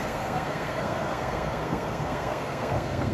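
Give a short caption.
Intermodal container freight train hauled by a Siemens Vectron electric locomotive passing close by.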